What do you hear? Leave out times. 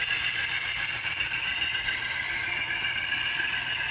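HO scale model freight train running past.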